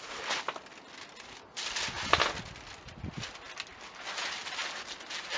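Sheets of newspaper rustling and crinkling as they are picked up off the ground and bundled together, in a run of uneven bursts, the loudest a little under two and a half seconds in.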